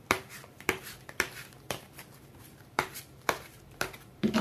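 A deck of oracle cards being shuffled by hand, the cards slapping together in separate sharp taps, roughly two a second.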